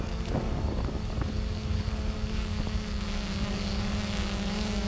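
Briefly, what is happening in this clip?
An engine running at a steady speed, its pitch holding level, over a heavy low rumble like wind on the microphone.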